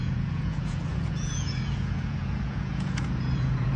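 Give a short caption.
A bird chirping over a steady low hum.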